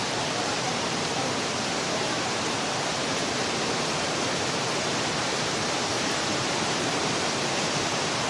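Torrential rain pouring down onto a flooded street: a steady, even hiss.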